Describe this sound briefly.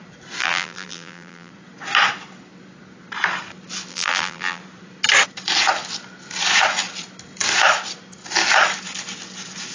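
Chef's knife slicing garlic, Korean zucchini and onion on a cutting board: a long series of sharp knife strikes against the board, irregular, with quick runs of strokes and short pauses between them.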